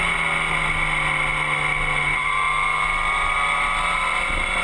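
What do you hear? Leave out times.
Motorcycle engine running hard on a racetrack, heard from the bike's tail section over a steady rush of wind.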